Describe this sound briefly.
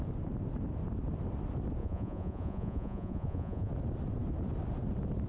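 Steady road and wind noise from a moving car, a constant rumble without pitch changes or distinct events.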